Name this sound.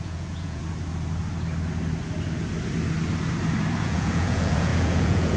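vehicle engine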